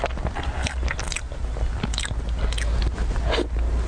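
Close-miked eating of a soft chocolate cream dessert: wet, clicking mouth and chewing sounds, with a metal spoon scraping against the foil-lined cup. A steady low hum lies underneath.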